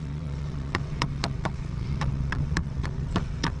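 White rubber mallet tapping lead chimney flashing, a quick run of light knocks about three to four a second starting about a second in, closing the fold tight against the brick. A steady low hum runs underneath.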